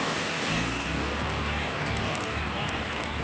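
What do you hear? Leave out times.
Street traffic on a wet, slushy avenue.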